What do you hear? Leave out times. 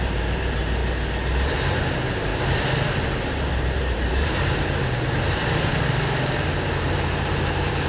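1954 Buick V8 idling steadily, freshly started after sitting for days and fed from a coffee can of gas at the carburetor in place of its fuel tank.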